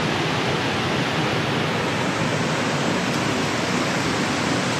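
Steady rushing of creek water pouring over rapids or a small waterfall, an even unbroken wash of noise.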